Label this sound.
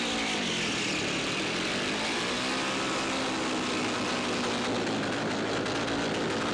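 motorcycle engine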